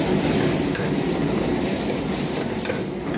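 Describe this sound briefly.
Chopped tomatoes and onions sizzling as they fry in oil in a pan over a high gas flame, with a metal ladle stirring and scraping through them, over a steady rushing noise.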